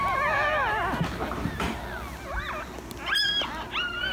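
Newborn Yorkshire terrier puppies whimpering: a string of high, wavering cries in the first second, then a few short squeals in the last second and a half.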